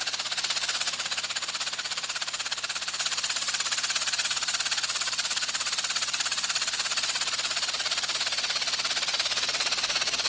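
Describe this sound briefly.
3D-printed plastic four-cylinder air engine running on compressed air at a steady speed: a fast, even pulsing hiss of exhaust air with mechanical clatter.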